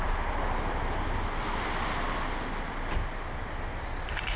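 Steady rushing of a rocky mountain river, with wind rumbling on the microphone. Two sharp clicks near the end.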